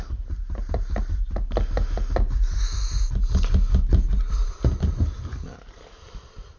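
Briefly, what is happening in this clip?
Paintbrushes scrubbing and dabbing on small canvases right by a desk microphone, a quick run of scratchy strokes and taps over dull low knocks through the table.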